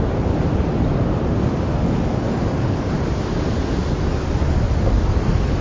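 Rough sea surf breaking and washing over shoreline rocks, a steady rushing noise, with wind rumbling on the microphone.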